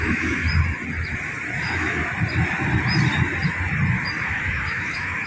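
Outdoor ambience: a series of short, high bird-like chirps over a steady high-pitched drone and an uneven low rumble.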